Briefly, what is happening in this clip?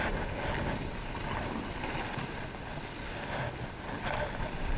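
Skis sliding and carving turns on snow.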